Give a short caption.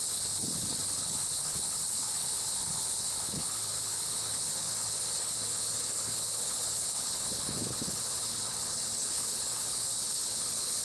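A steady, high-pitched insect chorus that does not let up, with faint scattered low knocks and rustles underneath.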